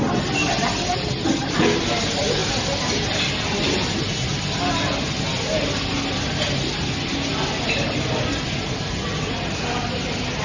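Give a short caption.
Indistinct background voices of people talking over a steady hiss.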